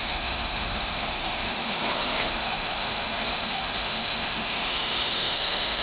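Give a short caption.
Double Fairlie steam locomotive Merddin Emrys coupling up to its train: a steady hiss of steam, with occasional sharp metallic clanks.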